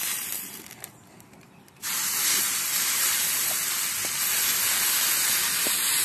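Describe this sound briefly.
New York strip steaks sizzling on a flat-top griddle, held on edge with tongs to sear the sides.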